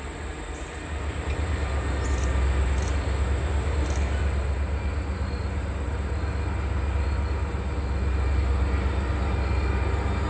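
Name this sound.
locomotive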